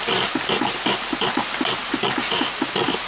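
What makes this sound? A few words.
hand saw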